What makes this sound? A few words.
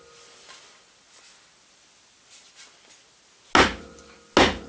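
mallet strikes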